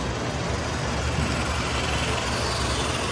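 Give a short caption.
O gauge model steam train with passenger cars rolling past close by, a steady rumble of its motor and wheels on the track.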